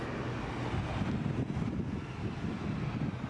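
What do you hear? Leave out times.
A car engine running close by over street traffic noise.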